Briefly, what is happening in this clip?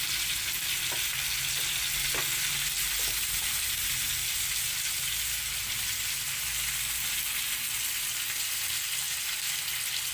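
T-bone steak sizzling steadily in a frying pan in freshly added melted butter, with whole garlic cloves frying around it.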